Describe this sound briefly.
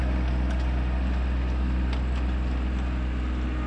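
Kubota tractor's diesel engine running steadily while pushing dirt.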